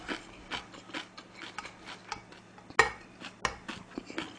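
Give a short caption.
Eating sounds: a spoon clicking and scraping against a nonstick frying pan as fried rice is scooped up, with chewing in between. The sound is a scatter of short irregular clicks and a few brief scrapes.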